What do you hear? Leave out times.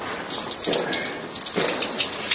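Water poured in a thin stream from a small metal pot, splashing and pattering steadily on the ground below.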